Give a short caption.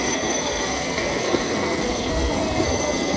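Electric motor and geared drivetrain of a Traxxas TRX-4 Sport RC crawler (Holmes Hobbies Revolver motor on a Castle SW4 ESC) whining, its pitch wavering up and down with the throttle.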